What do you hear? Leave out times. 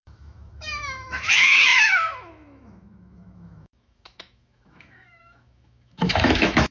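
Cats yowling.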